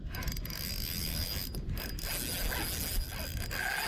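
Spinning fishing reel working under the pull of a hooked fish, its gears and ratchet clicking as line is taken and wound.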